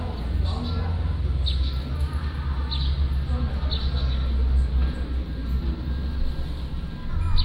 Small village streets, Small village mall, Birds singing
福建省 (Fujian), Mainland - Taiwan Border, 15 October 2014, ~09:00